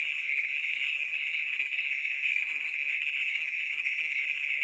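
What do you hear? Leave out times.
Chorus of Great Plains toads giving their continuous high, pulsed trill.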